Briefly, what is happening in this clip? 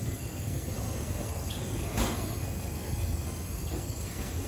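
Horizontal stationary steam engine running.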